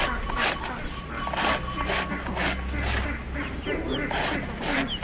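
A large knife slicing thin rounds off a peeled bamboo shoot against a wooden block: a short crisp cut about twice a second.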